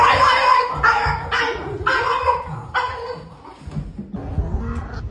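A small dog barking, about five barks in quick succession, then going quieter.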